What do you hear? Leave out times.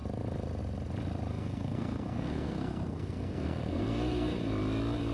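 Honda CRF230 dirt bike's single-cylinder four-stroke engine running hard under riding, its pitch rising and falling over and over as the throttle opens and closes and the gears change.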